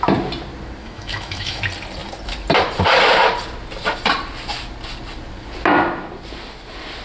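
A paintbrush scrubbing a metal car-jack column in a plastic tray of liquid, with splashing, plus a few knocks of metal and a tin against the tray and wooden bench; the sharpest knock comes about six seconds in.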